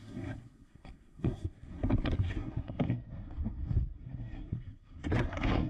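Dry reed stems and brush rustling and snapping as they are pushed through and trampled: irregular crackling, loudest about one and a half to two and a half seconds in and again shortly before the end.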